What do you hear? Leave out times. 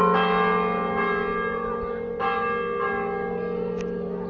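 A tower peal of four swinging church bells, tuned to F3, rung all together as a solemn full peal (plenum), with overlapping strikes over a steady hum.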